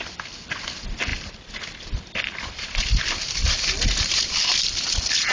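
Hooves and footsteps rustling and crunching through dry fallen leaves as a small flock of sheep is driven along. The sound is faint at first and gets louder over the second half as the sheep come close.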